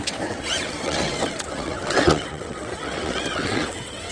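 Electric motor and geared drivetrain of a scale RC crawler truck whining in short pulses, rising and falling in pitch as it crawls over rocks. A few sharp clicks come from tires and chassis knocking on stone.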